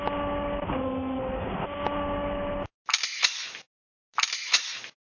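Hydraulic dock leveler with telescopic lip: a steady pump-motor hum whose tones shift in pitch now and then, cutting off suddenly about two and a half seconds in, followed by two short bursts of mechanical clanking with sharp clicks.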